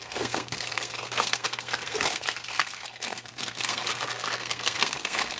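Clear plastic packaging crinkling and rustling continuously as hands handle and press on bags of craft supplies.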